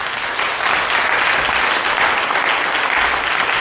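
A congregation applauding steadily in a large sanctuary, with many individual claps standing out.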